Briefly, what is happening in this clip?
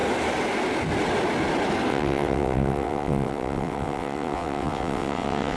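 A pair of locomotives passing close by at speed.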